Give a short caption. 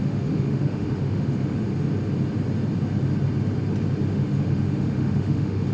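Turboprop airliner's engine and propeller heard from inside the cabin during the climb after takeoff.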